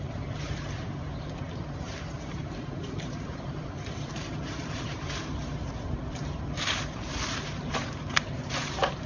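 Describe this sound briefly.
Steady low hum of an idling bus engine.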